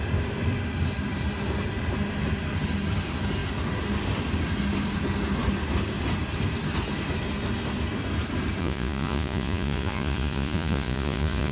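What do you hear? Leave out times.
Norfolk Southern coal hopper cars rolling past close by: a steady rumble and clatter of steel wheels on the rails.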